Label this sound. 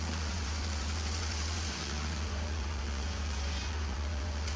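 excavator engine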